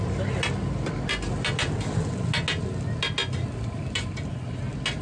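Metal spatula clinking and tapping against a flat steel griddle, about a dozen sharp clanks at irregular intervals, over a steady low rumble.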